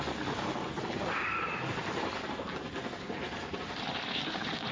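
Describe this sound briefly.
Water boiling hard in a large steel wok, a steady loud hiss of steam.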